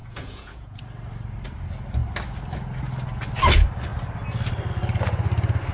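Small engine idling steadily, its pulsing hum growing louder, with a single sharp thump about three and a half seconds in.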